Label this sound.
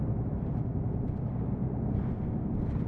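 bus engine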